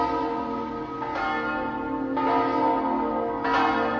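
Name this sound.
church bell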